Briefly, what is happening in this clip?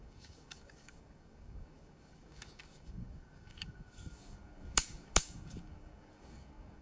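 Sharp plastic clicks and snaps from handling a small plastic toy missile-launcher truck as its launcher tube is swung up and back down, over faint rustling.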